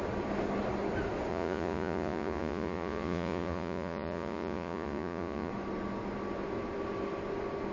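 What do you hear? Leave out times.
Tobu 10030 series electric train running at a steady speed, heard from inside a passenger car: a constant rumble of wheels on rail with a steady low hum.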